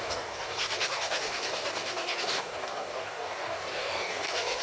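Canvas cloth rubbed rapidly back and forth over a leather edge by hand, a faint, even rasping of quick strokes: hand burnishing of the leather edge to a shine. One small click near the end.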